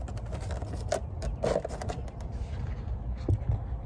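Handling sounds as a cardboard Happy Meal box is moved about in a car's back seat: a few short knocks and rustles over a low steady rumble.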